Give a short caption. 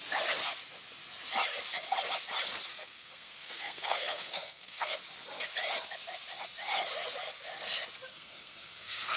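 Compressed air hissing out of the open valve of a Husky portable air tank as it is vented from about 60 psi. The hiss rises and falls again and again as two dogs bite and snap at the jet.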